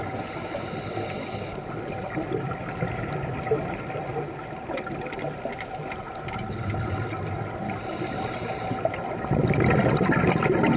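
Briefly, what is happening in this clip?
Scuba divers' regulator exhaust bubbles, heard underwater.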